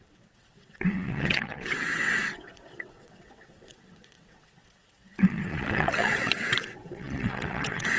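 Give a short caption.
Scuba diver breathing through a regulator underwater.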